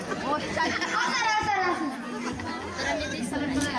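Speech only: several voices talking over one another, loudest in the first two seconds.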